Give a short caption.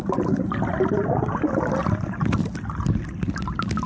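Muffled, irregular water sounds picked up by a microphone underwater: gurgling and sloshing as the camera is moved through the water, with scattered sharp knocks.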